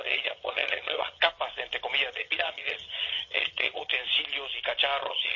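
Speech only: a person talking without pause, the voice thin and cut off in the highs like a low-quality phone or stream line.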